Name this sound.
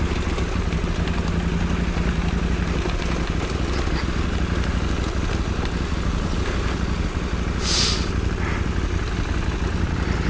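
motorcycle engine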